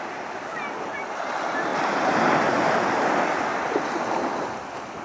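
Sea waves breaking and washing up a beach: a rushing wash that swells to a peak about halfway through and then falls away.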